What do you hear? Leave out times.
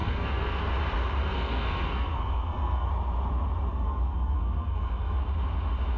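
Motorcycle under way: a steady engine drone mixed with heavy wind rumble on the on-board microphone.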